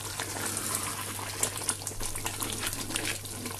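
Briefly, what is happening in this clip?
Egusi soup simmering in a pot while a wooden spoon stirs through the thick mixture.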